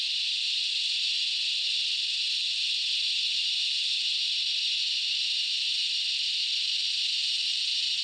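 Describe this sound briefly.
A dense chorus of cicadas singing in unison: a loud, steady, high-pitched drone.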